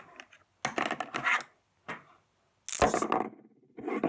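Buzz magnets clicking and rattling against each other and their plastic bag in short bursts, with a louder sharp clack about three seconds in.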